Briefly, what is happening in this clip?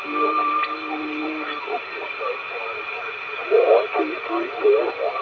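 Single-sideband voice traffic on the 11-metre CB band through a CRT SS-9900 transceiver's speaker, tuned to 27.385 MHz lower sideband. Several crowded stations are heard as intermittent, garbled bursts of speech over band hiss, with steady whistling tones from overlapping carriers.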